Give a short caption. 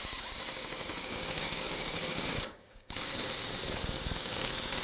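Power drill with a one-inch hole saw cutting through the steel wall of an offset smoker.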